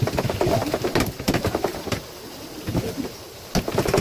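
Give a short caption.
A hand beating thick flour-and-jaggery batter in a stainless steel bowl.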